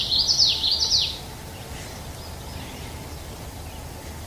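A small songbird singing a quick run of about six high, down-slurred notes that ends about one and a half seconds in, over steady low background noise.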